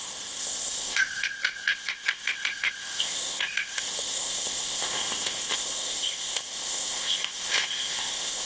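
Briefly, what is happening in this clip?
Steady high-pitched buzzing of insects, with sharp hammer-like taps on something hard that rings briefly after each blow.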